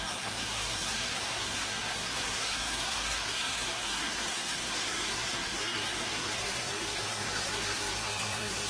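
Tractor engine running steadily with a low hum.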